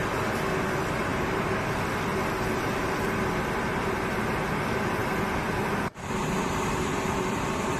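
Steady drone of a sand barge's unloading machinery running, with a steady hum over a dense rumble. The sound cuts out for an instant about five and a half seconds in.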